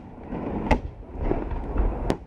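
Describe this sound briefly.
Fireworks display.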